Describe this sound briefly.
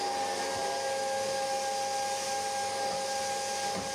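Old red canister vacuum cleaner running steadily, its motor giving a constant whine over rushing air, as the floor brush is worked across the floor.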